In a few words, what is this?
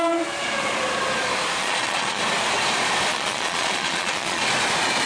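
train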